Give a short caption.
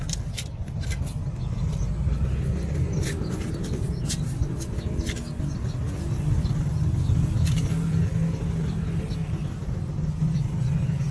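A steady low rumble with scattered light clicks and scrapes of hands working loose soil in a metal basin.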